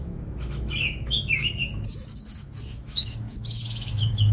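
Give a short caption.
Orange-headed thrush singing.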